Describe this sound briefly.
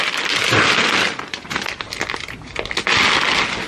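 Large clear plastic vacuum storage bag crinkling in repeated bursts as it is pulled and handled around rolled bedding.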